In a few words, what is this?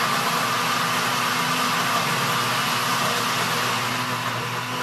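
blender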